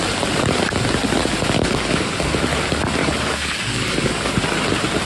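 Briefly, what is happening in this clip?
Steady rain.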